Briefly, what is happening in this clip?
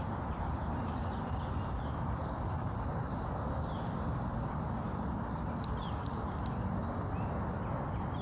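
Steady, high-pitched chorus of insects, over a low, even background noise.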